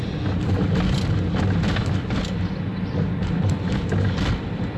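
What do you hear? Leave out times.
A car's engine and road noise heard from inside the cabin while it drives along a street, with a few knocks and thumps along the way.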